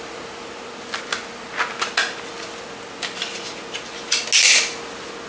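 Plastic CD jewel case being handled and opened: a few light clicks and taps, then a louder scraping crackle lasting about half a second, some four seconds in.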